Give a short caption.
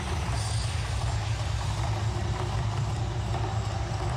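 The Mirage volcano show erupting.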